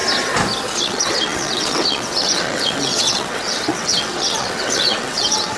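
Outdoor ambience of steady high chirping that repeats two or three times a second, with a few faint knocks.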